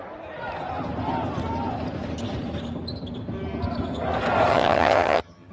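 Game sound from a basketball arena: a ball bouncing on the court among crowd noise and voices. Near the end the crowd noise swells loudly, then cuts off suddenly.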